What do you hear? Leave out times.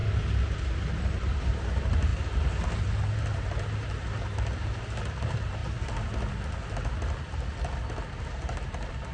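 Märklin H0 model train running past.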